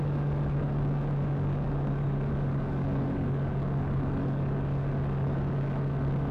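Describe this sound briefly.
Light sport aircraft's piston engine and propeller droning steadily in flight, as heard inside the cockpit.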